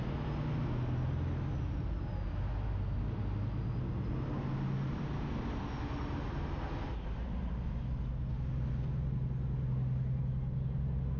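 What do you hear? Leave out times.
Kenworth W900 semi truck's diesel engine running under way, with its pitch shifting several times.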